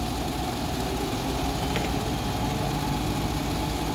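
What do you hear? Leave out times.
Diesel engine of a Doosan crawler excavator running steadily.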